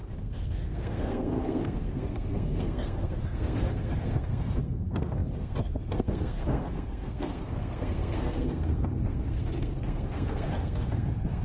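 Wind buffeting the microphone of a body-worn action camera as a snowboard rides at speed, its edges scraping over packed snow. A few sharp knocks about five and a half seconds in as the board meets a metal rail.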